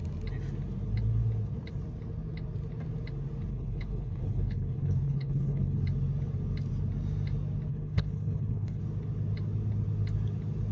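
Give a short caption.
Truck diesel engine running under load, heard inside the cab.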